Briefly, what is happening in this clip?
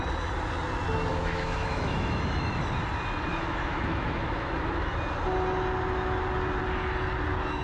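Dualtron Thunder electric scooter on the move: a steady rumble of wind and road noise.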